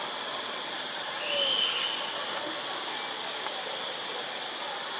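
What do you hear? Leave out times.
Steady high hiss of outdoor ambience, with a few faint short high-pitched calls.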